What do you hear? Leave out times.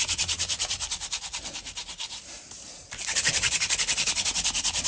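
Hand-drill fire-making: a wooden spindle spun fast back and forth between the palms, its tip grinding into a wooden hearth stick with a rapid scratchy rubbing.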